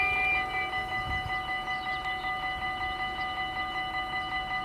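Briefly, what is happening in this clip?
An approaching NS Koploper intercity train sounds its two-tone horn in short blasts.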